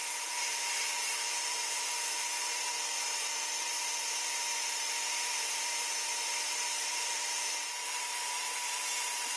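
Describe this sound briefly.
Sandblasting cabinet's blast gun hissing steadily as abrasive media strips red paint off a steel Tonka truck part, with a steady whine underneath and a few faint ticks.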